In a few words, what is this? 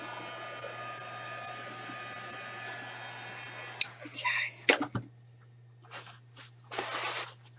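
heat tool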